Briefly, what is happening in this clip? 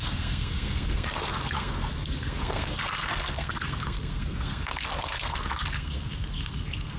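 Brown floodwater flowing and gurgling down into a blocked street drain, with irregular splashes over a steady low rumble of moving water.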